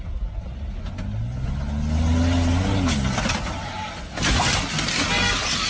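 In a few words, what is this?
pickup truck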